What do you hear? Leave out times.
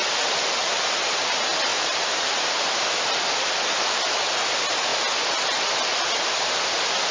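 Steady rush of flowing river water, an even hiss with no breaks or distinct events.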